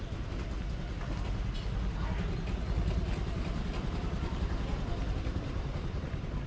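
A vehicle engine running, heard as a steady low rumble.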